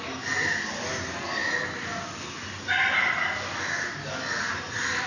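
A series of short animal calls, with a louder one about two and a half seconds in.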